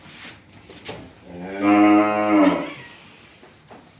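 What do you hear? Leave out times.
A cow lowing.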